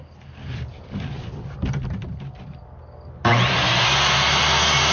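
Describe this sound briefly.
Scattered knocks and clicks as the board and circular saw are set in place.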